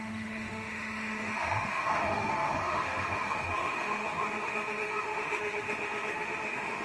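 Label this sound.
blender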